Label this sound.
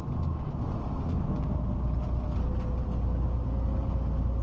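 truck engine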